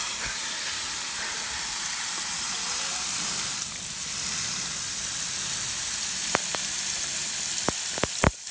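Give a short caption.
Steady hiss of water jetting from a burst underground pipe.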